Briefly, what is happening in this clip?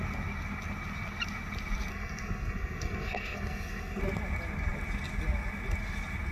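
Vultures feeding at a carcass. The background is faint and steady.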